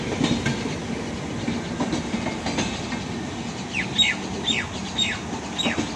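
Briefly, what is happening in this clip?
LHB passenger coaches of an arriving train rolling past slowly, with steady wheel rumble and clicking over the rail joints and short high squeaks from the wheels now and then.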